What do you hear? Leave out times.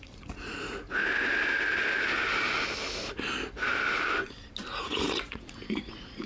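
A person eating spoonfuls of ground-meat soup close to the microphone: wet chewing and lip-smacking with many small mouth clicks.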